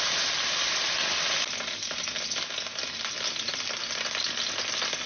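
Hot oil sizzling in a pan as fried potato cubes are lifted out with a wooden spoon. From about two seconds in, the steady sizzle turns into scattered crackling and popping.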